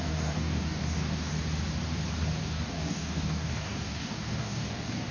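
Outdoor park ambience: a steady low hum, with faint, short, high chirps repeating every second or so.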